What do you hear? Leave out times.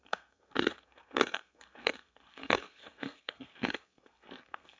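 Crisp roasted nakkumat (edible baked clay) pieces being crunched.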